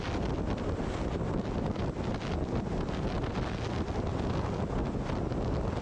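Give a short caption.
Wind rushing over the microphone of a motorcycle at highway speed, over the Kawasaki Ninja ZX-10R's inline-four engine running steadily.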